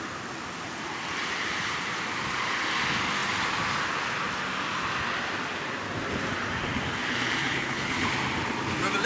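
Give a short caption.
Road traffic going by.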